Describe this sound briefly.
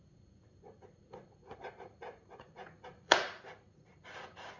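A knife blade scraping and cutting the tape seal on a cardboard box: a run of short scratching strokes.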